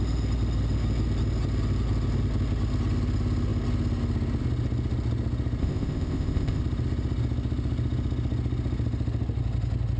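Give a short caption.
Motorcycle engine running steadily while riding, loud and close to the microphone.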